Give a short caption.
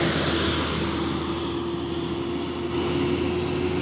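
Makmur intercity bus passing close by on the road: engine and tyre noise rising, the engine pitch falling as vehicles go past.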